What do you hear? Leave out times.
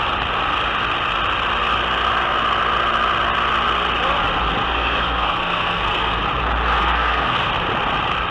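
Biplane in flight: a steady engine drone mixed with wind rushing hard over the microphone, unbroken throughout.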